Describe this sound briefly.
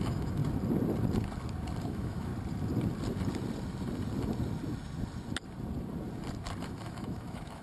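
Steady low rumble of wind and road vibration on a handlebar-mounted action camera as a bicycle rides over wet pavement.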